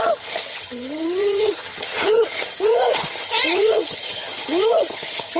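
A dog whining and yipping over and over: short, high calls about once a second, with one longer, drawn-out whine about half a second in.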